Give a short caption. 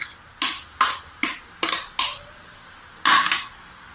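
Metal fork tapping and scraping against a plate as chopped vegetables are pushed off it into a glass bowl: a quick run of about twenty sharp clicks.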